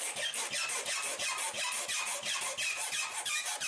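Flat hand file rasping back and forth across the mouth of a brass .38 Special case held in a reloading press shell holder, trimming it down to .38 S&W length. Rapid, steady strokes, many of them carrying a falling squeal.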